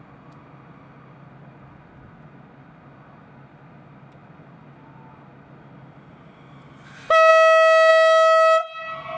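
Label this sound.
electric train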